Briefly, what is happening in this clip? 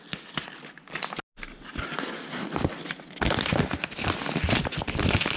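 A sheet of printed paper crinkling and rustling as gloved hands handle and crumple it.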